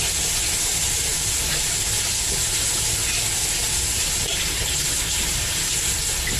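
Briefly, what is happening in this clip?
Kitchen tap running steadily into the sink while something is rinsed under it, with a couple of brief knocks.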